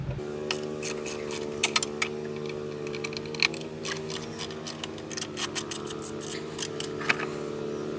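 Ratchet with a T40 Torx bit clicking in quick, irregular runs of strokes, loosening the winch's mounting bolts from the frame, over a steady hum.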